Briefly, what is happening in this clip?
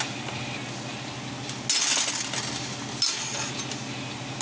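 A metal utensil scraping and clinking against a stainless steel pot while flour and butter are worked into a roux, in three short bursts, over a steady low hum.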